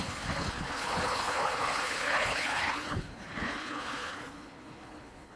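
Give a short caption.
Quadcopter's four Avroto 770kv brushless motors and propellers whining on a 4S pack.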